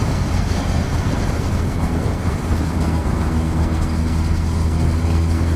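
Kawasaki Ninja ZX-14R's inline-four engine, fitted with a Yoshimura slip-on muffler, running at a steady cruising speed with an even drone that holds one pitch.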